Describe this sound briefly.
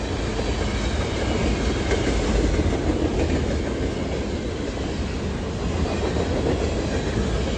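A freight train's cars, covered hoppers and tank cars, rolling past close by, with a steady clickety-clack of steel wheels over the rail joints and a rumble that swells and fades as the cars go by.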